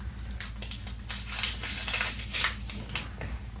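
Paper envelope being opened by hand, with a run of short, irregular tearing and rustling sounds of paper as the card is pulled out.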